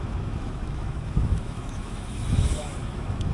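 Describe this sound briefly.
Wind buffeting a camera microphone on a moving bicycle: a steady low rumble.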